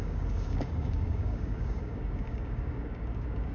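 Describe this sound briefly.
Steady low road and engine rumble of a moving car, heard from inside the cabin.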